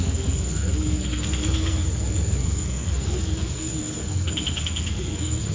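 Swamp insect chorus: a steady high-pitched insect drone with two short, rapidly pulsed chirping trills, over a faint wavering low hum and a low rumble.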